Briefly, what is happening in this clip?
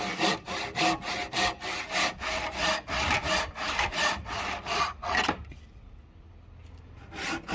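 Handsaw cutting through a curly padauk hardwood blank, a steady back-and-forth rasp with the blade ringing faintly.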